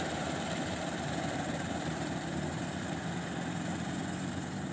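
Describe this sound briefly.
Rice combine harvester engine running steadily under load while it cuts standing rice.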